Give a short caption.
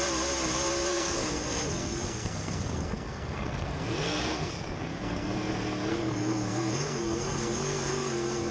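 V8 engine of an open-wheel dirt-track modified race car at racing speed, heard from inside the cockpit. The engine note climbs under throttle on the straights and drops as the driver lifts for each turn, repeating lap after lap.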